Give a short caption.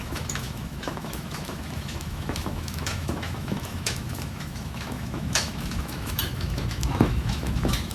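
Thunderstorm precipitation striking hard patio surfaces: scattered, irregular sharp taps of drops landing, over a steady low rumble.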